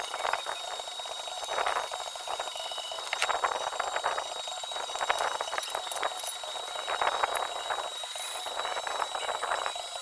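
Arc welder tack-welding stainless steel tube pieces, the arc crackling and sizzling in short runs every second or two, over a steady high-pitched whine.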